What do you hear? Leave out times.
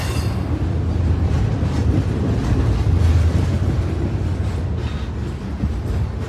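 Double-stack intermodal freight train rolling past at close range.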